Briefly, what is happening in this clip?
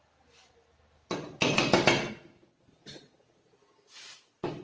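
Hammer blows on metal, tapping a bearing in a power tiller's cooling-fan housing.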